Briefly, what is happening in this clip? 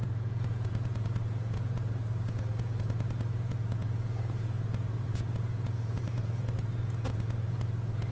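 A steady, unchanging low hum with nothing else standing out.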